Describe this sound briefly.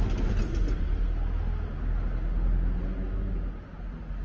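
Street traffic.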